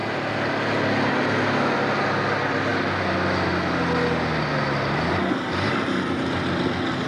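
International Harvester farm tractor's diesel engine running hard under full load, pulling a weight-transfer sled. Its pitch sags from about three seconds in as the engine lugs down.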